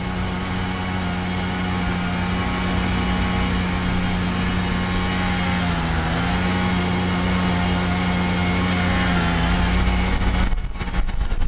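Honeybees buzzing over an opened hive: a steady hum that dips briefly in pitch around the middle and cuts off abruptly near the end.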